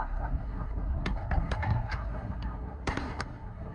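Footnet ball struck back and forth in a rally: a series of sharp knocks from kicks and bounces on pavement, the loudest cluster about three seconds in.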